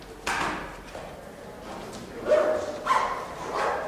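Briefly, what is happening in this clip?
A series of short, sudden sounds from children in a classroom.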